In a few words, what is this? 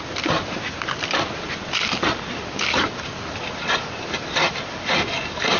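digging tool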